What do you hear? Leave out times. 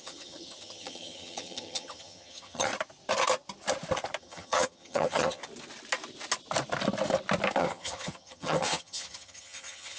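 Parts and packing of an Agri-Fab tow-behind broadcast spreader being unboxed and handled: packing rustles while metal parts clink and knock at irregular intervals.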